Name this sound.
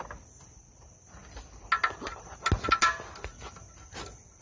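handling noise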